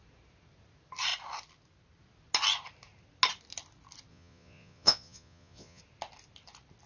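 Metal spoon scraping and clinking against a ceramic bowl while stirring glitter slime. There are two short scrapes, then a few sharp clinks and lighter taps.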